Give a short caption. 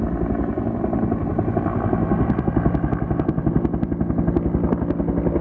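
Firefighting helicopter flying low over the water.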